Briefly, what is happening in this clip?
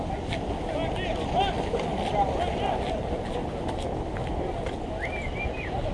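Wind on the microphone of a camera mounted on a hand-carried hang glider.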